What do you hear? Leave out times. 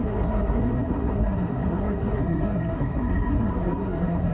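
Helicopter engine and rotors running, heard from inside the cabin: a loud, steady drone of several constant tones over a dense rumble, as the helicopter comes in low to land.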